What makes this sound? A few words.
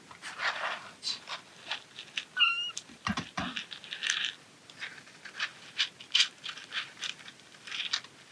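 kitten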